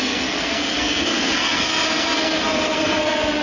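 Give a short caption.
Electric multiple unit running along the track away from the listener: rail and wheel rumble with the whine of its traction motors, several tones falling slowly in pitch.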